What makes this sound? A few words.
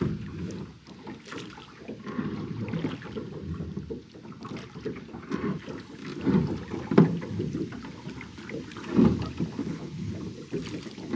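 rowing boat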